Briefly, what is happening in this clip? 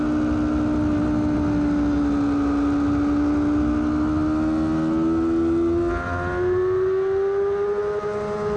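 Yamaha YZF-R6's 600 cc inline-four engine at high revs, heard from on board the bike, its pitch rising and falling as the throttle is worked through the corners. Its pitch jumps abruptly a few times at gear changes between third and fourth.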